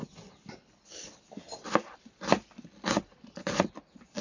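Knife chopping food on a cutting board: a run of sharp cuts, irregular at first, then settling into a steady rhythm of about one cut every half second.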